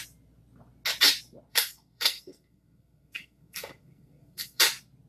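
A person gulping water from a tumbler close to the microphone: about nine loud swallows in an irregular run over several seconds.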